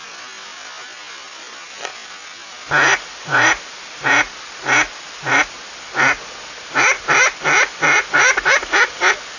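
Loud duck quacking: six single quacks spaced a little over half a second apart, then a quicker run of about eight quacks.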